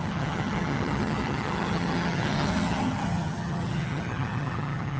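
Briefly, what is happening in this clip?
Street traffic: a motor vehicle's engine running nearby.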